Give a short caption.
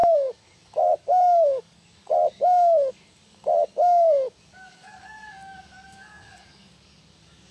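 Spotted dove cooing.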